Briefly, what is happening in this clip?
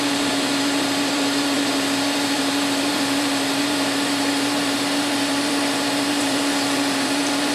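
TIG welding arc burning steadily on mild steel: a constant hiss over a steady hum from the welder and the water cooler of its water-cooled torch.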